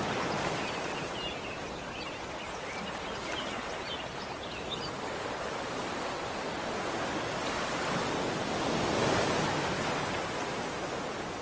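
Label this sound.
ocean surf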